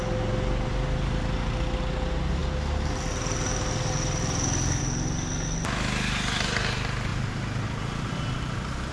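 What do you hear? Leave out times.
Street traffic: motor vehicle engines running steadily.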